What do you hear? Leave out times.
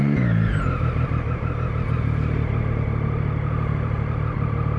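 Motorcycle engine heard from the rider's seat.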